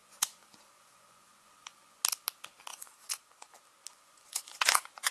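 Plastic seal strip being peeled from the seam of a Kinder Joy plastic egg, with scattered crinkles and sharp plastic clicks. The clicks bunch up about two seconds in, and the loudest come near the end as the egg is opened.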